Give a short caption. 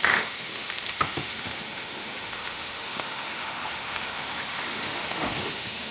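Rice, diced onion, red pepper and pineapple sizzling in oil on an electric griddle, a steady frying hiss.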